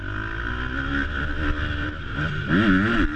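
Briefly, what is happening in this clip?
Motocross bike engine heard from on board, revving up and down repeatedly as the rider accelerates and shifts, with the throttle briefly closing several times.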